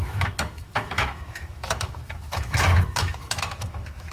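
Handling noise: scattered clicks, knocks and rustling as objects are moved about by hand, with a louder rustle and knock about three seconds in.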